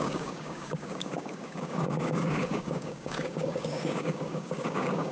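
Close handling noise as a freshly caught fish is put into a keep net among water hyacinth: rustling of stems and leaves, light splashing and scattered knocks, busiest about two to two and a half seconds in.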